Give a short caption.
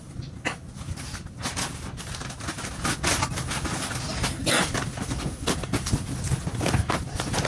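Bedding being handled and spread over a plastic-wrapped mattress: crinkling plastic and rustling cloth with scattered light knocks.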